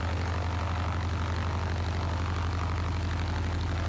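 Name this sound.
airplane engine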